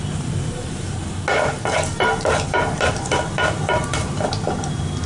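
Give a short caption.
A wooden spatula stirring mustard and cumin seeds in hot oil in a nonstick kadai.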